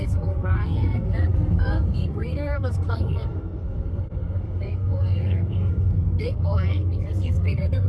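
Voices talking over the steady low rumble of a van driving on the road, heard from inside the cabin.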